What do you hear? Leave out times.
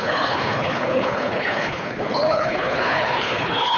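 Basketball game in a gym: a basketball bouncing on the court under steady crowd noise, with spectators shouting, echoing in a large hall.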